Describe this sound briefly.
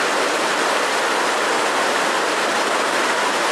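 Small mountain creek rushing over rocks and through small cascades: a steady water rush that shifts a little in tone a few times.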